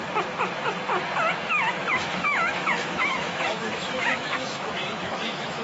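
Husky-pug cross puppies whimpering faintly: a quick run of short, high whines, several a second, that stop about four and a half seconds in.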